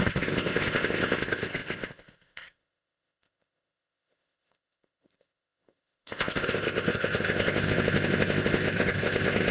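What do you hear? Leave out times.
Chinese 250cc dirt bike engine starting up on fresh fuel.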